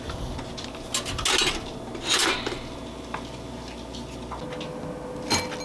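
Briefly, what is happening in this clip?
Kitchen clatter.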